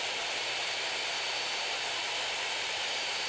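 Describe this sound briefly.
A few light clicks.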